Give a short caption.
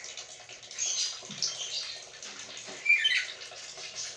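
Black-capped lory giving a few short, high calls.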